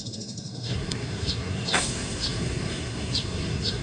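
Short high chirps of a small animal repeating every half second or so, with one sharp click about two seconds in, over a low steady background rumble.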